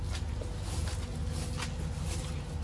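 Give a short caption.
Footsteps on soggy, waterlogged lawn: a few soft separate steps over a low rumble, with a faint steady hum in the background.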